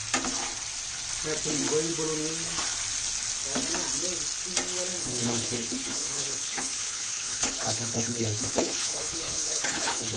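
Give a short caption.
Pork curry sizzling in hot oil in a steel kadai. A steel spoon stirs and scrapes the meat around the pan, with frequent short clinks against the metal.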